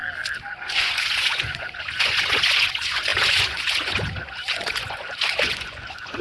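Frogs calling from flooded fields. A steady, high chorus drops away about half a second in, then louder, rough calls crowd in for a few seconds and come back briefly near the end.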